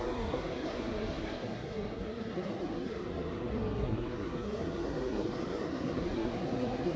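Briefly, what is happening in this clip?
Small ocean waves breaking and washing up a sandy beach, a steady surf wash, with wind buffeting the microphone.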